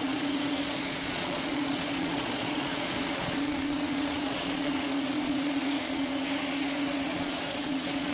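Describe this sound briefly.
Mitsubishi MU-2's twin turboprop engines running with propellers turning as it taxis slowly: a loud, steady engine tone over an even rush of propeller and turbine noise.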